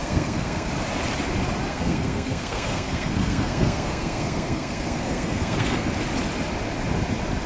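Sea surf: small waves breaking one after another at the shoreline and foamy water washing in over the shallows, a steady, unbroken noise.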